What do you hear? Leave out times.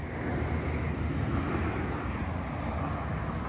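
A car passing along the road.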